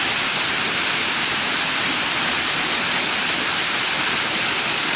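Burgbach waterfall, a tall cascade falling down a rock face, giving a steady, even rushing hiss.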